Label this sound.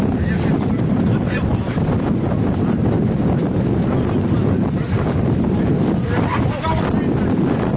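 wind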